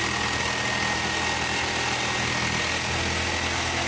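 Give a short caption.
Corded electric jigsaw cutting through the old wooden rocker of a rocking chair, in two long runs with a short pause between. The first run winds down slowly with a falling whine.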